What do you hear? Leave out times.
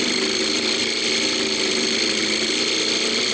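Homemade scroll saw, its spiral blade driven by a 775 12 V DC motor, running and cutting wood. A steady high whine with the rasp of the cut.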